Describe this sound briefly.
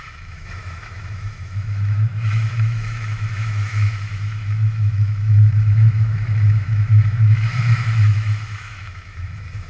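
Skis sliding and carving over groomed snow, with wind rushing over the microphone in two long swells that rise and fade with speed.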